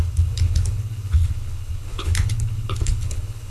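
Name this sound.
computer keyboard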